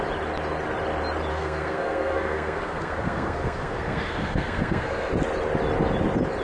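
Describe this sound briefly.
Steady distant drone of a light propeller aircraft's engine, the tow plane pulling a glider off the runway.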